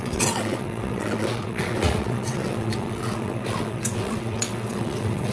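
Someone chewing a crisp Bugles corn snack from freshly baked nuts-and-bolts mix: a run of irregular sharp crunches, the first clear one about half a second in.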